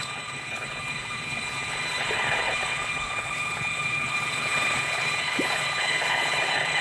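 HF 59B RF meter's loudspeaker playing the cell-tower signals it picks up as a steady, rattling buzz, with several high steady tones over it.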